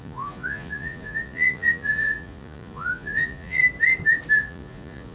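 A person whistling a short tune twice: each phrase slides up into a quick string of notes.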